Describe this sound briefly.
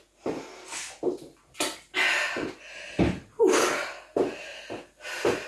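A woman breathing hard between high-intensity exercise intervals.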